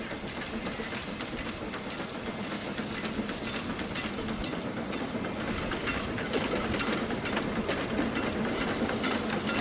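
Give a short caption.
Narrow-gauge steam locomotive working past with a train.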